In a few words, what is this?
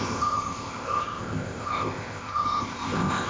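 reversing alarm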